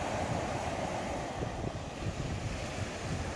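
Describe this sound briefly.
Ocean surf washing onto a sandy beach, a steady rush of waves with wind on the microphone.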